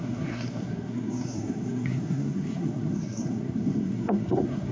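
Outdoor woodland ambience: short high bird chirps, each dipping and rising again, repeat every second or so over a low steady hum. Two sharp knocks come close together near the end.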